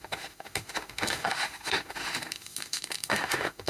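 Clear plastic packaging bag crinkling as a coiled power cord and car adapter are handled and unwrapped, in irregular rustles with a sharp click about two seconds in.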